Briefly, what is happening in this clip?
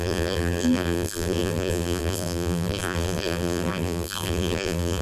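Close-miked chewing of a bite of pepperoni pizza: soft crunches of crust and wet mouth clicks, scattered and uneven.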